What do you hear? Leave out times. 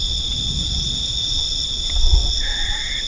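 Crickets trilling steadily, several high trills layered together.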